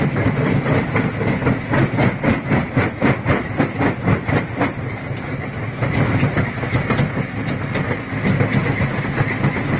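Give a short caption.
Jaw crusher running under load, crushing stone slabs between its jaws with a fast, steady rhythm of knocks.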